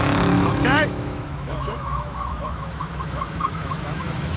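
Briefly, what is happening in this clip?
Chevrolet Monte Carlo SS V8 running as the car rolls slowly by and pulls away.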